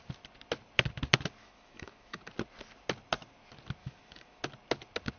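Typing on a computer keyboard: a run of sharp, irregular keystroke clicks, thinning out briefly about one and a half seconds in.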